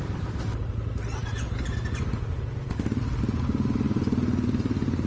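Royal Enfield Classic 350's single-cylinder engine running at low speed with an even, rapid pulse, growing louder about three seconds in.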